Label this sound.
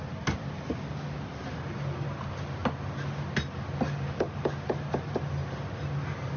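knocks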